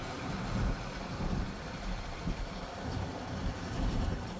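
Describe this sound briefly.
Wind and tyre noise of a car driving at highway speed, heard from inside the car, with an uneven low rumble.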